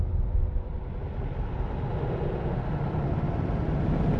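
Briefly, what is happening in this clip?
Go-kart engine heard from on board, running hard at high revs.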